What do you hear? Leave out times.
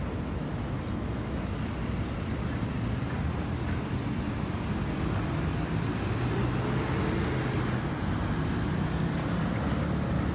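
Steady rumble of city road traffic.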